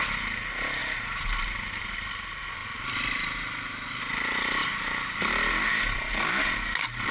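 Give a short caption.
Dirt bike engine running while riding over rough trail, with the bike clattering and knocking over bumps.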